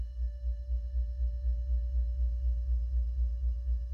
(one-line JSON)
{"title": "cologne, deutz mülheimer str, gebäude, visual sound festival, michael vorfeld - koeln, deutz mülheimer str, gebäude 9, visual sound festival, billy roisz", "description": "soundmap nrw: social ambiences/ listen to the people - in & outdoor nearfield recordings", "latitude": "50.95", "longitude": "6.99", "altitude": "49", "timezone": "GMT+1"}